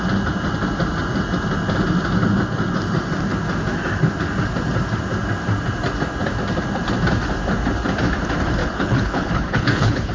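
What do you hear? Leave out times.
An R32 subway train running at speed, heard from inside the car: a steady rumble with wheels rattling over the rails.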